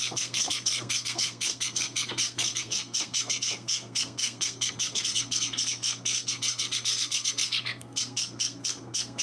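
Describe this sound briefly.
Java sparrow chicks begging for food as they are hand-fed from a feeding tube.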